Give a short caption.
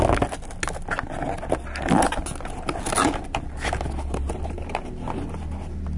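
Plastic shrink-wrap being torn and peeled off a small cardboard toy box, in irregular crackling rustles.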